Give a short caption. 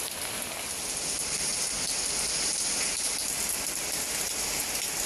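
Steady rain falling on plant leaves.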